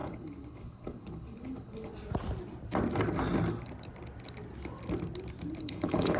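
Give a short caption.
Small plastic clicks and handling noise from an S.H. MonsterArts Burning Godzilla action figure being worked by hand at its head and ball-jointed jaw.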